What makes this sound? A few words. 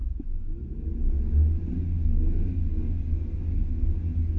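vehicle engine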